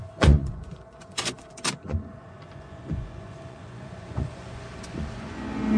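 Opening of a dark ambient track: scattered clunks, knocks and clicks, several with a low thud, over a faint hiss, like mechanical foley. Near the end a loud, steady low drone swells in.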